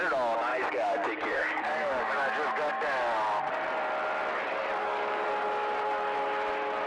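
A transmission received on a CB radio over steady hiss: wavering voice-like sounds at first, then several held steady tones, cutting off abruptly just before the end as the sending station unkeys and the receiver's squelch closes.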